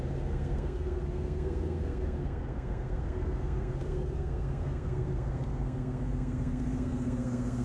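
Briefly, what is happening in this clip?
Classic muscle car engines running at cruising speed on the road, a steady low engine drone under road and wind noise.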